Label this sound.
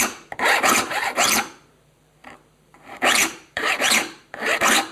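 saw file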